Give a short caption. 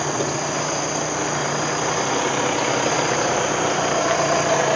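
Night insect chorus: crickets' steady high-pitched trilling over a low steady hum.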